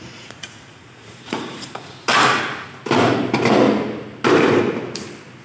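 Plastic plug-in power adapters handled and set down on a wooden tabletop: a few light taps, then three louder knocks with scraping, each fading over about half a second.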